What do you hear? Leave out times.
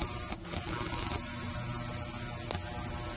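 Small ultrasonic cleaner running with a bike cassette in its degreaser-and-water bath.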